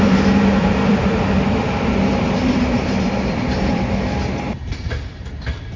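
Train running: a loud rumble with a steady low hum, which drops away suddenly about four and a half seconds in and leaves quieter scattered clicks.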